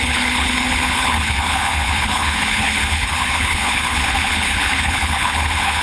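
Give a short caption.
Sport motorcycle at road speed: steady wind rush over the bike-mounted microphone with the engine running underneath.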